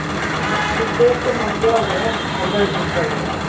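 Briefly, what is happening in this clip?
Steady low hiss of a lit gas stove burner.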